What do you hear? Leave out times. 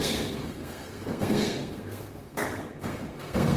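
Boxing gloves thumping during sparring: about six punches landing at irregular intervals.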